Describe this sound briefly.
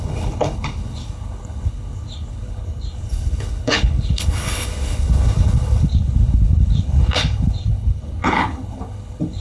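Close-up handling noise from refitting a subwoofer driver: scattered clicks and taps of a screwdriver and fingers on the driver's frame and screws over a low handling rumble.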